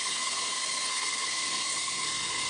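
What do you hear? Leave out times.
A steady high-pitched droning hiss with several constant whining tones.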